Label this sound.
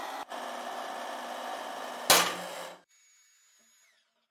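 hydraulic press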